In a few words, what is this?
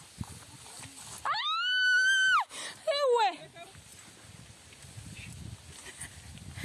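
human scream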